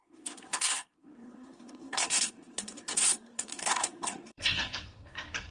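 A cordless driver backing out skid-plate bolts in a series of short, sharp metallic bursts, mixed with the clink of loose bolts and the metal skid plate.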